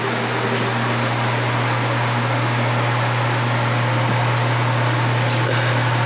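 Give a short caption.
Steady low hum with an even hiss, like a fan running.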